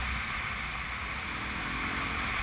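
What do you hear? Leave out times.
Honda Transalp's V-twin engine running at speed under a rush of wind and tyre noise on a gravel track, with a steady low rumble throughout.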